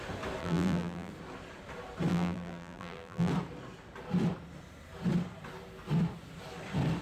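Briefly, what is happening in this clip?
Hr1 'Ukko-Pekka' steam locomotive pulling away: its exhaust chuffs start slowly and quicken steadily, the locomotive getting under way, until they run together into a continuous rush of steam and running noise.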